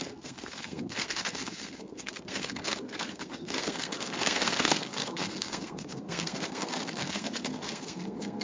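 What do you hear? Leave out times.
Sand being scooped with a plastic scoop from its crinkling packaging bag and tipped into a fabric parasol-base sandbag: continuous rustling, crinkling and gritty scraping with many small crackles.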